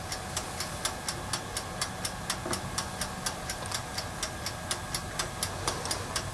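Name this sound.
timer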